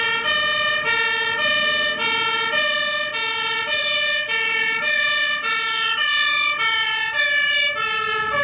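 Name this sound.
siren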